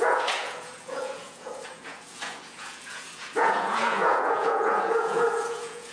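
Puppies yipping and barking as they play-fight, in short calls, then one drawn-out call lasting nearly two seconds starting about three and a half seconds in.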